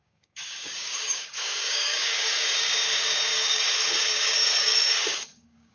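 Power drill boring a centre hole into the end grain of an octagonal softwood blank. It starts about half a second in, dips briefly, then runs steadily for about four seconds and stops.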